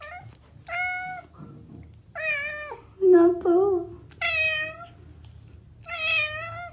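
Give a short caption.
First a low hum with a few sharp clicks.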